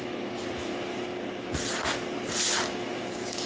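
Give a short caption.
A deck of tarot cards being shuffled and handled by hand.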